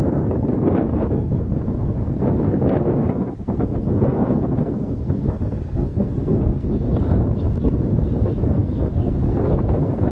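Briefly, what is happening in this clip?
Wind buffeting the microphone.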